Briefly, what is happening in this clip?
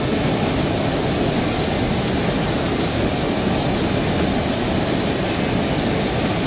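Flooded river rushing past in a loud, steady torrent, muddy water churning over standing waves.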